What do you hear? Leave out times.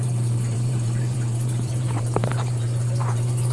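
A homemade terrarium canister filter running: its water pump makes a steady low hum over the hiss of flowing, trickling water.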